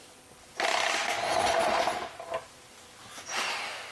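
Snap-on impact wrench hammering for about a second and a half, spinning off the input shaft nut of a Porsche 915 transaxle. A shorter, quieter burst follows near the end.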